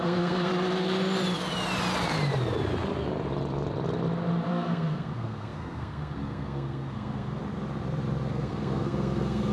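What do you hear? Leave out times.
Heavily street-ported, turbocharged Mazda RX-7 rotary engine, untuned, pulling hard.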